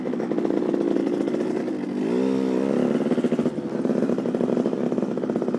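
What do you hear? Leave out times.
KTM 85 SX two-stroke motocross bike engine. It starts faint and grows louder with the revs swinging up and down.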